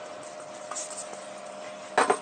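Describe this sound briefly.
A thin metal spoon stirring flour into a wet mixture in a glass bowl.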